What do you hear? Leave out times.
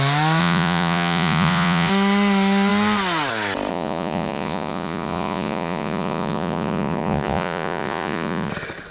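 Stihl two-stroke chainsaw sawing through a coconut palm trunk. It revs high under load in three spells, with the pitch wavering through the cuts, and drops to idle between them.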